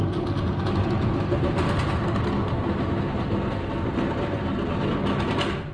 Old Town, Klausenburg, Rumänien - Cluj - Napoca - Old Town Garbage Waggons
At an old cobble stone street inside the old town of Cluj in the night time. The sound of garbage waggons being rolled from one to the other side of the street.
soundmap Cluj- topographic field recordings and social ambiences
Cluj-Napoca, Romania